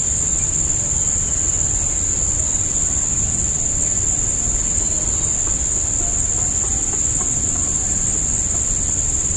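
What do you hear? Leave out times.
Steady high-pitched drone of an insect chorus, continuous and even throughout.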